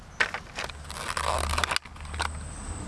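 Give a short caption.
A toy's clear plastic blister pack crackling and crinkling, and its cardboard backing card tearing, as it is opened by hand: a quick run of sharp crackles and scrapes.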